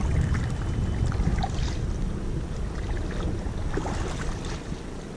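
Wind buffeting the microphone as low noise that eases off near the end, with the splash and drip of canoe paddle strokes in the water.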